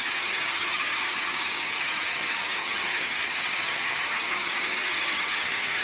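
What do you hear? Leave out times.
Electric sheep-shearing clipper running continuously as it cuts through a sheep's fleece: a steady whine with a lower hum beneath it.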